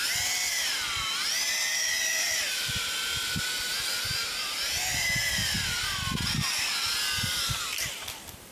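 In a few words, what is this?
drone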